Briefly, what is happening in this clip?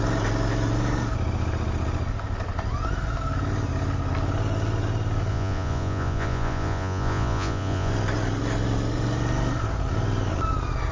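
Royal Enfield Interceptor 650's parallel-twin engine running steadily while the motorcycle is ridden along a rough mountain road.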